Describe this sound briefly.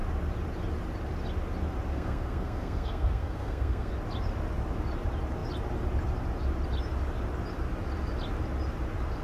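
Outdoor street ambience: a steady low rumble.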